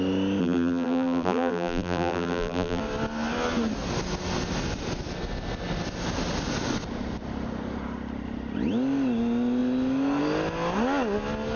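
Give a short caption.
Triumph Street Triple's three-cylinder engine pulling under throttle, its pitch climbing.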